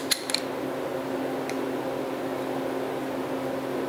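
A few quick metallic clicks in the first half second as a wrench works the bolt of a homemade bushing press tool on the shock's clevis eye, with one faint click later. A steady electrical hum sounds in the background.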